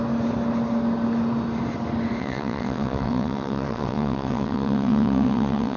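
Steady engine hum of a Freightliner McNeilus recycling truck running down the street. It is one held tone over a haze of outdoor street noise, a little louder about four and a half seconds in.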